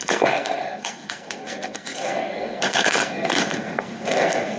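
A stack of trading cards and their wrapper being handled: scattered light clicks and short rustles, with a few louder snaps about three seconds in.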